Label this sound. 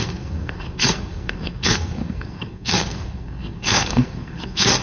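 ferro rod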